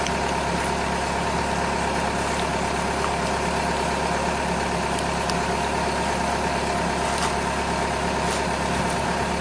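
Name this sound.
excavator engine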